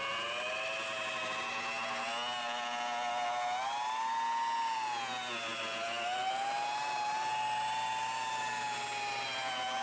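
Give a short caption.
Electric polisher with a foam pad running continuously while buffing a plastic camper bubble window.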